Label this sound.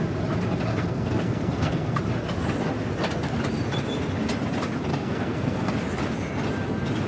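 miniature train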